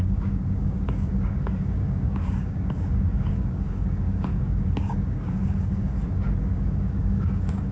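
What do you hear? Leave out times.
Apple Pencil tip scratching and tapping across a matte screen protector on an iPad Pro as words are handwritten: many faint scratchy ticks over a steady low hum.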